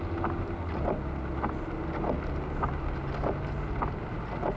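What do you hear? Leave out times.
Car driving on a wet road, heard from inside the cabin.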